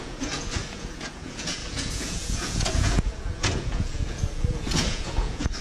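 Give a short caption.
Automatic carousel screen-printing press running, with repeated sharp hisses of air from its pneumatic heads over a steady machine rumble.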